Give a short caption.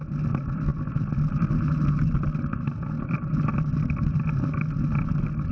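Mountain bike riding along a dirt forest trail, picked up by a rider-mounted action camera: a steady rumble of tyres and frame vibration with wind, broken by a few brief knocks from bumps.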